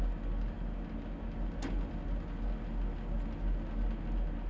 Woodbridge, UK - agricultural hose reel irrigation system
water stressed irrigation of potatoes in Suffolk using agricultural hose reel computer programmable system pumping water via leaky hose connection points.
Marantz PMD620